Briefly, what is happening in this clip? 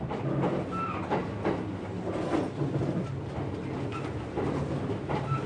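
Kintetsu 8810-series electric train standing at a station platform, its onboard equipment giving a steady low hum, with irregular knocks and clatter throughout.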